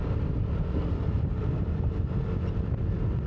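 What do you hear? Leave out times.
Wind buffeting the microphone of an action camera on a moving motor scooter, over the scooter's engine running steadily at a cruise of about 55–60 km/h. The sound is a loud, even rumble with a faint steady hum above it.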